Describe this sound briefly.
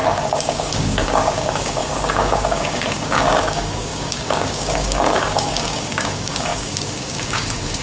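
Whole shallots dropped into hot oil in a clay pot, sizzling.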